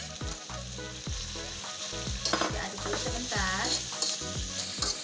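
Shredded chicken, green chillies, shallots and garlic sizzling in hot oil in a wok, with a spatula stirring and tapping against the pan.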